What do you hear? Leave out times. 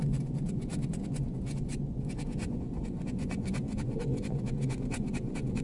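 Brass bangle being scrubbed with a wad of copper scouring wire to polish its dull surface: a fast, continuous scratching of many quick strokes.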